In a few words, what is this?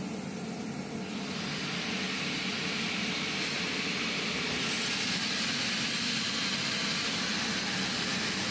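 machining center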